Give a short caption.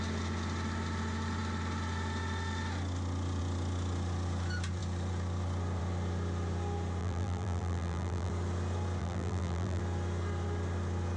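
Engine of a stand-on turf machine running steadily.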